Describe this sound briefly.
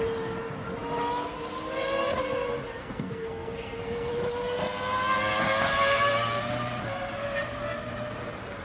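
Three-seater Formula 1 car's V10 engine at speed on the circuit, revving up through the gears in steps and dropping pitch on the downshifts.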